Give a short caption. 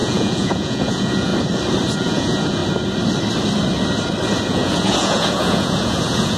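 Freight train of covered hopper cars rolling past, a steady rumble and rush of steel wheels on rail.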